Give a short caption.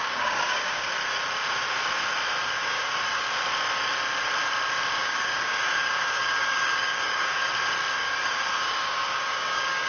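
Double-needle quilting machine: two clicks.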